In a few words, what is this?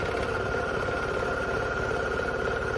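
serger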